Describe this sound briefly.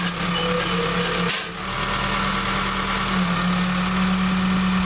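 Case skip loader's diesel engine running steadily.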